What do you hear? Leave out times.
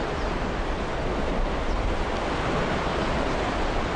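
Small ocean waves breaking and washing up onto a beach: a steady rushing surf with gentle swells.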